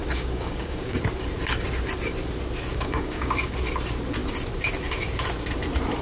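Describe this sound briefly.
Scattered light clicks, taps and scrapes of small laser-cut plywood kit parts being handled and pressed together while a rubber O-ring is worked into place.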